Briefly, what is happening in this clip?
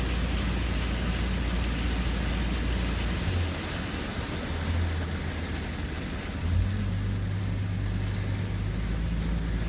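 A Jeep driving through floodwater on a road.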